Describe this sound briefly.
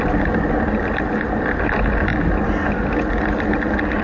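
Bicycle riding noise picked up by an action camera mounted on the handlebar without its housing: a steady rumble of wind and tyre noise, with small rattles and clicks from the bike.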